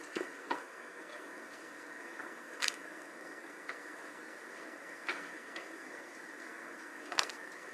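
Scattered light clicks and taps from handling things at the stove while cooking, irregular and about ten in all, the sharpest about two and a half seconds in and near the end, over a steady faint hum.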